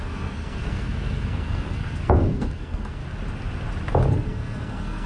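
Car rolling slowly with a steady low engine and road rumble. Two heavy clunks come about two seconds apart as the wheels cross the steel ramp joints onto the ferry deck.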